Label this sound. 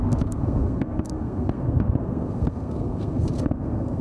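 fireworks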